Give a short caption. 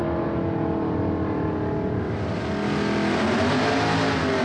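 V8 engine of a drag-racing Holden Commodore running hard, its pitch rising and dropping again and again through the pass.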